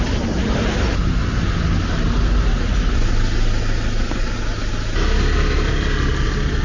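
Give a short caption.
City street traffic: cars and buses going by with a steady low engine and road rumble.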